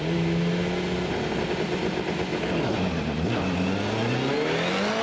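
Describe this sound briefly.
Mitsubishi Lancer Evo rally car's turbocharged four-cylinder engine held at steady revs.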